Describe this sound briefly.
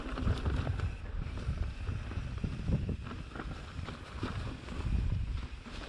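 Mountain bike ridden fast downhill, with wind buffeting the microphone, tyre noise on the dirt, and frequent knocks and rattles from the bike over bumps.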